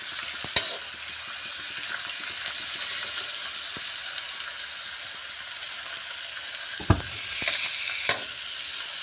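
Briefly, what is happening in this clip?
Pork chops frying in oil in a metal pan, a steady sizzle. A few sharp knocks cut through it.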